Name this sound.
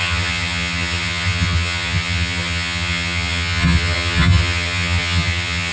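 water splash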